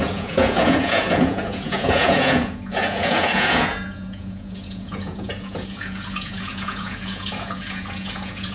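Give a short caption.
Kitchen tap running into a stainless steel sink while dishes are washed and rinsed, with clinks and clatters of metal pots, lids and utensils and a few louder bursts of water.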